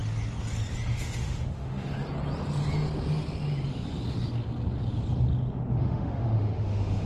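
Small electric radio-controlled cars driving across asphalt, their motors whining up and down in pitch over tyre noise, above a steady low hum.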